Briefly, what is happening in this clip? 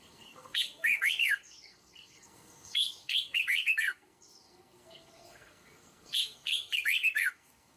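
Red-whiskered bulbul singing.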